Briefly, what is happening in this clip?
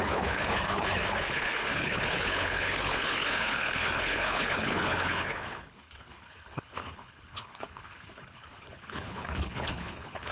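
Toyota HiLux SR5 pickup's engine labouring in low-range four-wheel drive as it climbs a rough gravel hill with active traction control on.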